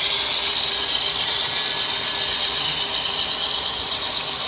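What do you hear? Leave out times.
HO scale model freight train rolling slowly on the layout track.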